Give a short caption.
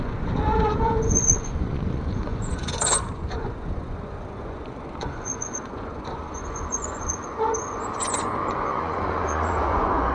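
Wind buffeting the microphone of a handlebar-mounted action camera, with tyre noise on asphalt, as a mountain bike rolls downhill.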